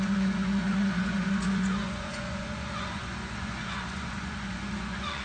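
Fire brigade aerial ladder truck's engine running with a steady hum, dropping in level about one and a half seconds in. Birds chirp faintly.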